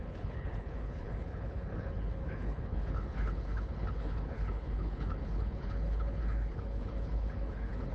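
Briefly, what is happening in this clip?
WDG-3A diesel locomotive's 16-cylinder ALCO engine running with a steady low rumble as it hauls a passenger train past, coaches rolling on the rails.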